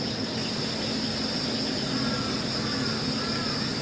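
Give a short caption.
Steady high-pitched insect chorus over a low steady hum, with a bird giving short series of chirps several times.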